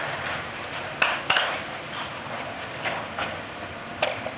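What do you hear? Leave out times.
Hydraulic demolition excavator at work: its engine running steadily under a scatter of sharp metal clanks and scrapes as its grapple jaws handle a long steel beam and debris.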